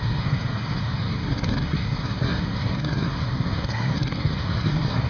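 Small gasoline engines of several go-karts idling together, a steady mower-like drone with no change in pitch or level, the karts stopped in line and waiting to go.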